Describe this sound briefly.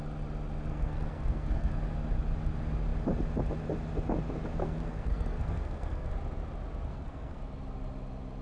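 Motorcycle engine running under way over low wind rumble.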